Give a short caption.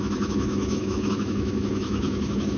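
Coloured pencil shading on paper, soft scratchy strokes, over a steady low hum.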